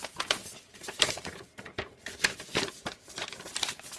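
Paper instruction sheets rustling and crinkling as they are handled and folded, with many irregular sharp ticks and taps.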